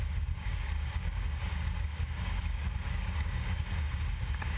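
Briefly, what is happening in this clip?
Car driving along a cracked concrete road, picked up by a camera mounted on the car's bodywork: a steady, loud low rumble of road and wind noise.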